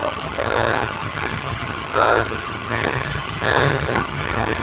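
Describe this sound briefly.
A person breathing hard, out of breath from climbing a long flight of steps.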